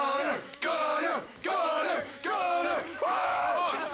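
A group of men chanting 'Gunner!' together in a steady rhythm, a little more than one shout a second, five times, the last one drawn out.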